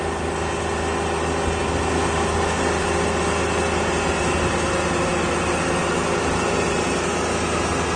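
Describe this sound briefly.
Wood-Mizer portable band sawmill's engine running steadily at an even speed, with no change in pitch or level.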